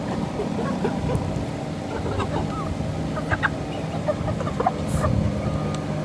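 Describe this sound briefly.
Young chickens, about 11 weeks old, clucking and giving short calls now and then as they eat coconut, over a steady low hum.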